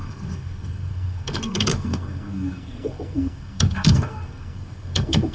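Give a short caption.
Domestic pigeons cooing softly, several low, wavering coos throughout.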